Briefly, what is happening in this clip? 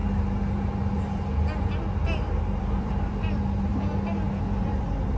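Interior running noise of an electric LRT train in motion on its elevated track: a steady low rumble with a constant hum, heard inside the carriage.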